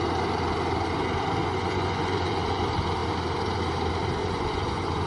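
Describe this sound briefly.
Rural King RK55 tractor engine running steadily under load while pulling a Case 3450 round baler through the hay, a continuous mechanical hum.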